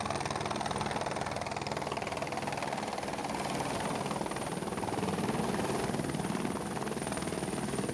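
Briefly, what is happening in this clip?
Light helicopter coming in to land and settling on its skids, rotor and engine running loudly and steadily.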